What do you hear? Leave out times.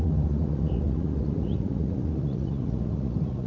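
Outdoor ambience: a steady low rumble.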